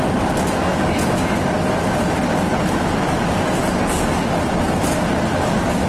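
Tram running along its track, heard from inside the passenger car: a steady rumble of the running gear and wheels on the rails.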